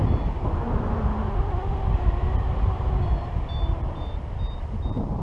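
Wind rushing over the camera microphone in paraglider flight, with a flight variometer's short high beeps, which signal rising air. The beeps come briefly at the start and again in quick succession from about three seconds in, while the wind noise eases somewhat in the middle.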